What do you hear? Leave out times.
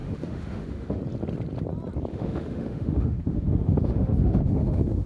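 Wind buffeting the microphone.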